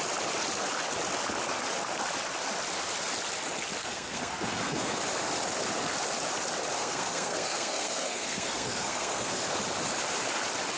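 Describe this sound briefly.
A sailboat's bow wave rushing and splashing along the hull while under way, with wind on the phone's microphone.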